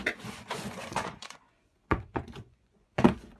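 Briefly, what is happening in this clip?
Cardboard toy-set box being opened and handled.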